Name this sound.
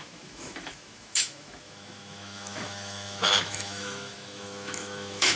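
model locomotive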